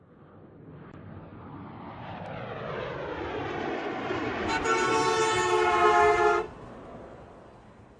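Logo intro sting: a swelling, sweeping sound that builds for about five seconds into a loud held chord, which cuts off abruptly near the end, leaving a short fading tail.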